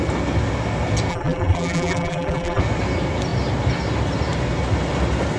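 Steady machinery din of a tracked mobile crusher running alongside tracked excavators: a low rumble with a faint steady whine and a few faint knocks.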